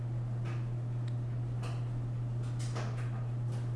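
Steady low hum of a running laundry machine, with a few light knocks and clicks scattered through it.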